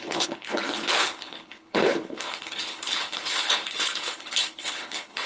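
Clear plastic parts bag crinkling and rustling as it is handled, with a sharp knock on the table about one and a half seconds in.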